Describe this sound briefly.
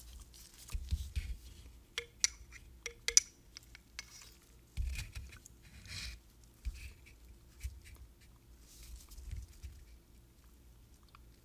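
Handling sounds of lab work: irregular low thumps and light clicks as a gloved hand lowers a small acrylic cylinder into a water-filled graduated cylinder and handles the glassware. A faint steady hum runs underneath.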